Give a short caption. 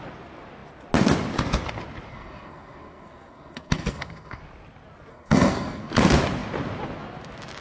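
Professional aerial firework shells, up to 4-inch, being launched and bursting overhead one after another. Each one is a sharp bang, often in close pairs, trailing off in a rolling echo.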